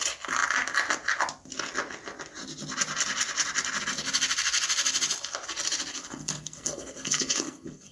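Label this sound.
toothbrush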